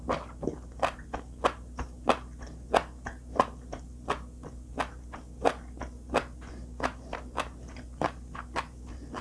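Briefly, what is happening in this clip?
Close-miked chewing of steamed enoki mushrooms.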